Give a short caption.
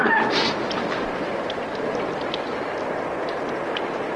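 An old man coughing.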